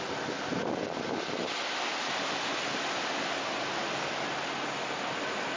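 Heavy ocean surf breaking: a steady rushing wash of waves, with a louder surge about a second in, then a brighter hiss from about two seconds on.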